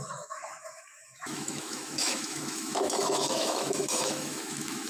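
Chopped onions sizzling in a spoonful of hot oil in a metal pan, cooking only until they change colour. The sizzle starts suddenly about a second in, with a metal spatula clicking and scraping against the pan as they are stirred, loudest around the middle.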